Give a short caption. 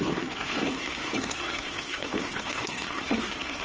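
Water trickling and dripping with many small irregular plops over a steady hiss.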